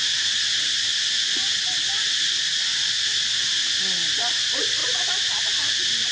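Steady high-pitched drone of forest insects, unchanging throughout, with faint wavering calls underneath about four seconds in.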